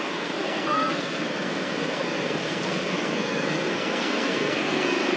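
Steady outdoor background noise like a low rumble of passing traffic, growing slightly louder toward the end, with one short rising chirp about half a second in.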